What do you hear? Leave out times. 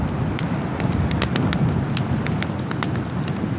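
Wood bonfire crackling.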